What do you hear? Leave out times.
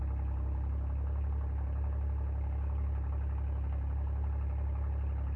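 BMW M4 G82's twin-turbo straight-six, through an aftermarket exhaust with its valves open, running at a loud, steady cold-start idle.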